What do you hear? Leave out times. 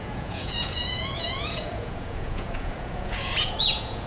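Bird calls over a steady low background rumble.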